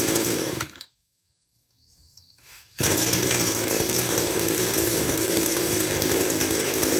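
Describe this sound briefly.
Kawasaki TJ27 brush cutter's 27 cc two-stroke engine running at idle.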